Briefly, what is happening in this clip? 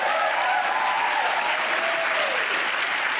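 Audience applause breaking out suddenly and holding steady, with cheering voices calling out over the clapping early on and again later.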